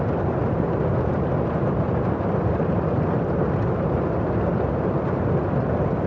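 Heavy rain heard from inside a room: a steady, muffled rush, with little of the high hiss of the drops.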